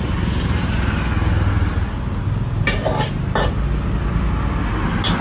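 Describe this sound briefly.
Metal spatula scraping and clanking against a steel wok during a stir-fry.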